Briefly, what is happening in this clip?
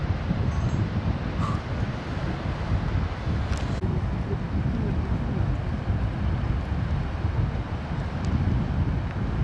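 Wind buffeting the microphone: a loud, uneven rumble, with a couple of brief ticks.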